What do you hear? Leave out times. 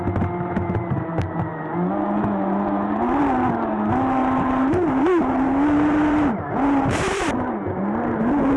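Onboard sound of an RC jet boat's battery-powered electric motor and water-jet drive whining, its pitch rising and dipping as the throttle is feathered, over rushing and splashing water.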